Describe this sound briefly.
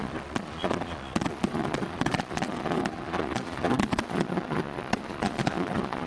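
Aerial fireworks display: a rapid, near-continuous series of shell bursts and sharp cracks.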